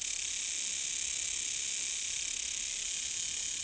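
A chorus of periodical cicadas singing: a steady, high-pitched buzzing drone that holds even throughout.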